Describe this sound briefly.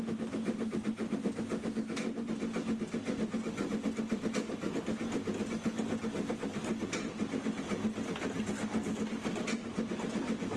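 Narrow-gauge steam locomotive No. 101 working along the line at speed: a steady, even run of exhaust beats mixed with the rumble and clatter of the wheels on the track.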